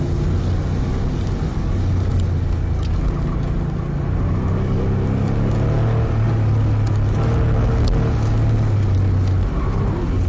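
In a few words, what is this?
car engine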